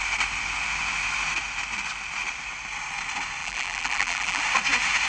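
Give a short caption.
Radio static from a portable multiband radio's speaker as its tuning wheel is turned slowly by hand between stations: a steady hiss with a few faint crackles.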